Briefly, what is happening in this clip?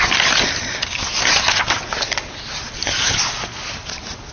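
Paper rustling and crackling with sharp clicks as a picture book is handled and its page turned.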